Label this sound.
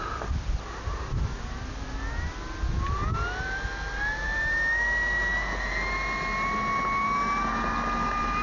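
RC plane motor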